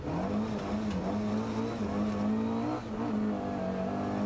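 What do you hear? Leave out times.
Ford historic rally car's engine heard from inside the cabin, running hard under load. Its pitch falls and climbs again several times.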